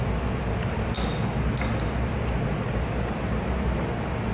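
A few faint metallic clinks as flanged hex nuts are threaded by hand onto the bolts of a plastic pump's liquid chamber, the sharpest just over a second in, over a steady low hum.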